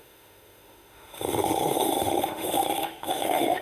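A person gulping a drink from a glass close to the microphones, loud swallows starting about one and a half seconds in and coming in three or four runs with short pauses.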